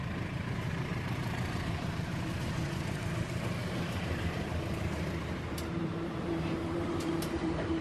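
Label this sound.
freight train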